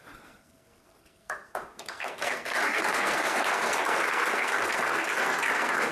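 Audience applauding. It starts suddenly about one and a half seconds in and quickly builds to steady, dense clapping.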